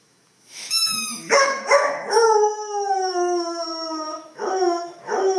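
Vizsla puppy howling: after a short, high-pitched cry about half a second in, one long howl that slides slowly down in pitch, followed by three shorter howls.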